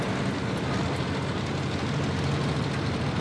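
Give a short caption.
International Harvester farm tractor's engine running hard under full load as it drags a weight-transfer pulling sled, holding a steady, even pitch throughout.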